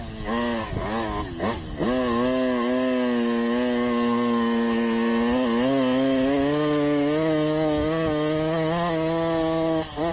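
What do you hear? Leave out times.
Tomos automatic moped's small two-stroke engine under load, its note rising and falling with the throttle and dropping off briefly a few times. It is running on the wrong carburettor jet, which the owner says is why it doesn't run very well.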